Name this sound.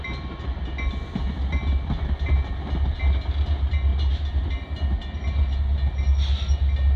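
commuter train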